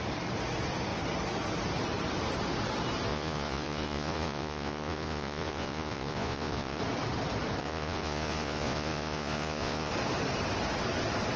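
Rushing river water, a steady even roar of flowing water over rocks, stepping up slightly louder near the end.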